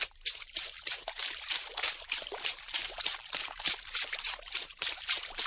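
Water splashing in a quick, irregular run of splashes, several a second, without a break.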